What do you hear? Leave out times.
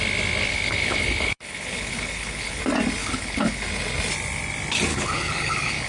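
A steady hum with a thin high whine.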